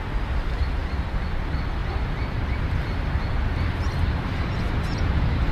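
Low, steady rumble of a distant Victorian Railways K class steam locomotive working towards the line-side, mixed with wind buffeting the microphone, and small birds chirping faintly.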